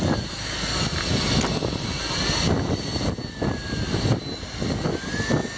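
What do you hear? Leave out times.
Fishing boat's engine droning steadily, with wind buffeting the microphone and the sea rushing along the hull. Faint high whines rise and fall a few times over the drone.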